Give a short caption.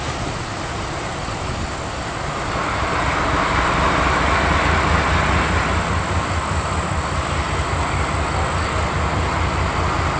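GE B32-8 diesel locomotive approaching unseen.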